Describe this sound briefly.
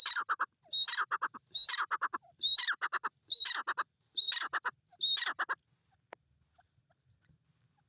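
Grey francolin calling.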